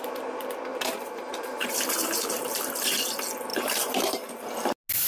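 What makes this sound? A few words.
water tap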